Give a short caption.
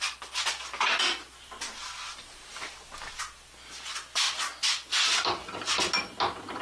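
Antique Silver Mfg Co hand-cranked drill press drilling a 3/8-inch hole into steel rail without a pilot hole. Scattered clicks and knocks come first.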